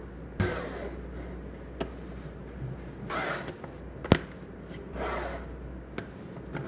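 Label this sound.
magnetic balls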